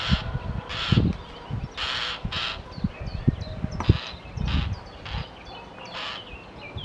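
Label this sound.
bird nestlings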